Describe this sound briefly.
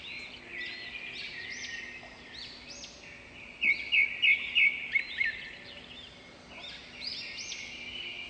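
Birds chirping and calling throughout, several voices overlapping.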